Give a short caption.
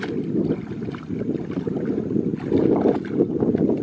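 Wind noise on the microphone throughout, over splashing and sloshing of water as people wade through shallow water and scoop with a basket.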